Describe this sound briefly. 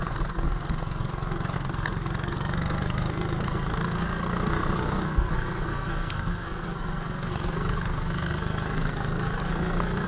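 Racing kart engine heard onboard.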